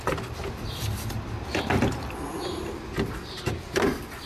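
Hard plastic knocks and clunks as a coolant expansion tank is worked back into its mounting in an engine bay, about five knocks in all, the loudest about two seconds in and near the end.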